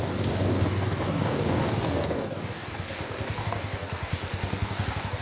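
Motorcycle engine running steadily. About halfway through it drops to a quieter, even putting beat, as the engine comes down to low revs.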